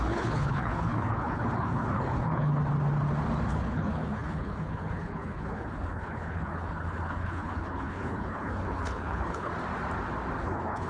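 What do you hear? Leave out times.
Nearby road traffic.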